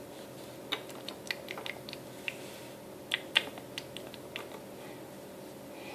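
Littlest Pet Shop plastic toy figures being handled and set down at a plastic toy table, making light, irregular clicks and taps that stop about five seconds in.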